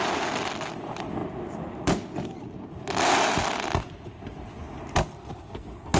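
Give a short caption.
Fireworks display: a loud, near-continuous barrage of aerial shells bursting.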